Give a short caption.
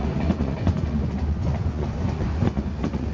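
Trenitalia ETR 700 electric train arriving slowly at a station, its wheels clattering and clicking over rail joints and points under a steady rumble.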